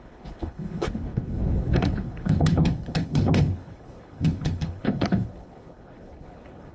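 A run of sharp clicks and knocks over dull thuds, coming in quick clusters for about five seconds, then stopping.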